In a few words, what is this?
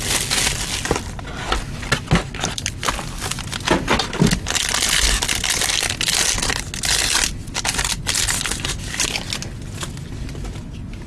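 plastic wrapper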